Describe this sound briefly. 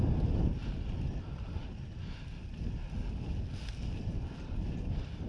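Wind buffeting the microphone of an action camera on a moving mountain bike, with a steady rumble from riding over a dirt forest track. It swells and eases.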